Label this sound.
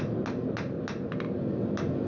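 blacksmith hammer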